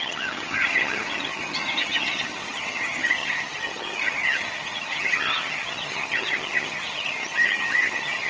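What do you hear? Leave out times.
Wild turkey gobbling, over many songbirds chirping and trilling.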